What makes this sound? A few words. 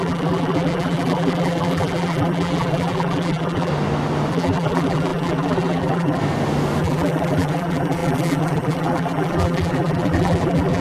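machine hum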